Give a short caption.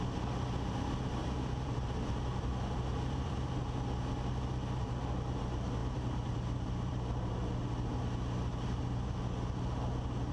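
1981 Cessna 152's four-cylinder Lycoming O-235 engine and propeller running steadily in flight, a loud, even drone whose pitch does not change.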